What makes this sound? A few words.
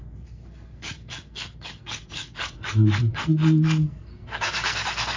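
nail buffer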